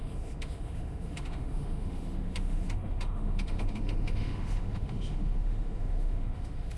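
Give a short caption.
A car heard from inside its cabin while driving: a steady low engine and road rumble, with scattered light clicks.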